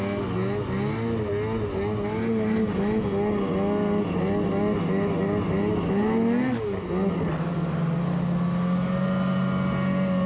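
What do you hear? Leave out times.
Snowmobile engine idling steadily.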